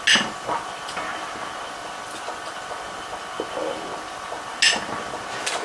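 Cutlery clinking against a plate during eating: two short, sharp clicks, one just after the start and one near the end, with a few faint ticks between.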